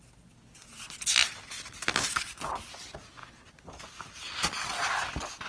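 Pages of a picture book being turned by hand: paper rustling and flapping with a few sharper crackles, starting about half a second in.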